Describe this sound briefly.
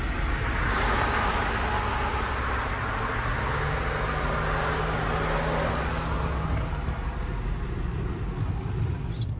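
Steady tyre and road noise with a low engine drone inside a Kia car's cabin at freeway speed.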